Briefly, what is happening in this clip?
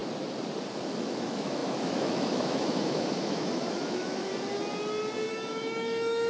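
A steady rushing noise.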